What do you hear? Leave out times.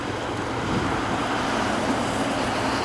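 Traffic passing on a snowy highway, the tyre and engine noise of each vehicle swelling and fading, with wind on the microphone.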